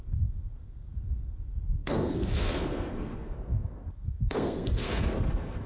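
Two rifle shots about two and a half seconds apart, each a sharp crack followed by a long rolling echo, from a scoped rifle fired without its suppressor. Wind rumbles on the microphone between the shots.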